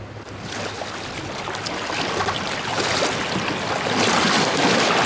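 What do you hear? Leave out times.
Shallow water washing and splashing over stones, a dense patter of small splashes.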